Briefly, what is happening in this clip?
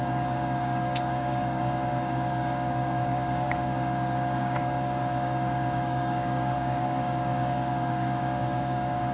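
Steady hum and whine of a 32-line colour mechanical television running, several held tones that do not change.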